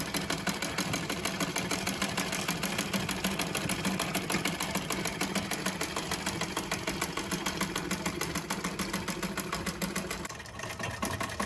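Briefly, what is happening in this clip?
A 70-year-old black Philip-branded treadle sewing machine stitching fast with a rapid, even rhythm.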